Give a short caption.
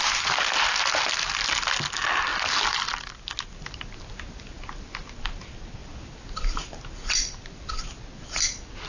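Plastic bubble mailer crinkling and crackling as it is handled, slit open along its edge with a blade and pulled apart.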